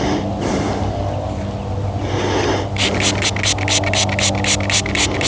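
Fingers rubbing dirt off a small lead find, then a Nokta AccuPoint metal-detecting pinpointer beeping in quick, even, high-pitched pulses, about five a second, as its tip is held against the lead object.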